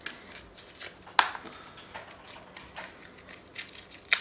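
Kitchen knife drawn along a honing steel: a series of light metallic scraping strokes, the two loudest about one and a half seconds in and near the end, the first with a short ring.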